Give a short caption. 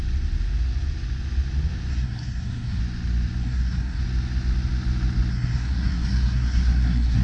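Land Rover Defender engines running as the 4x4s crawl through deep snow.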